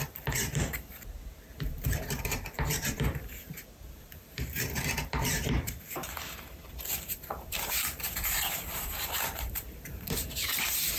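Hand-held awl-style hole punch being pushed through kraft cardboard on a punching pad, giving a handful of sharp clicks and light crunches over the first half. This is followed by softer scraping and rustling of cardboard and paper as the cover and pages are handled.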